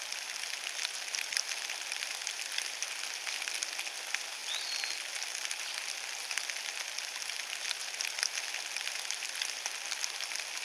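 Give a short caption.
Rain falling on wet fallen leaves: a steady, dense patter of many small drops ticking on the leaf litter.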